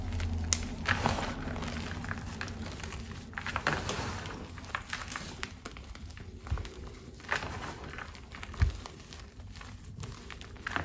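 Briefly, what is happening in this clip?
Hands squeezing and crumbling powdery reformed gym chalk: a steady run of soft, irregular crunches and powdery crackling, with sharper crunches now and then as chunks break.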